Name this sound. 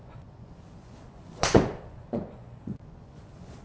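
golf club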